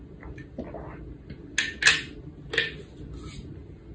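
Sips of hot water drawn through the spout of a stainless insulated drinking bottle: three short, sharp slurping sounds between about two and three seconds in, after a few faint clicks.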